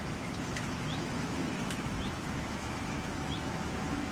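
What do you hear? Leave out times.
Outdoor ambience.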